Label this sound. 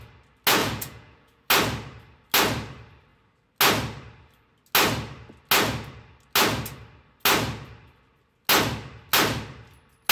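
pistol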